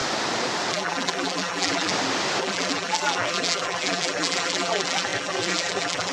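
A fast river running over rocks and rapids: a steady rush of water.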